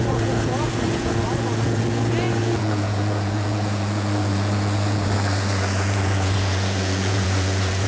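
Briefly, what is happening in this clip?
Small boat's motor running at a steady speed on the river, with wind and water noise on the microphone.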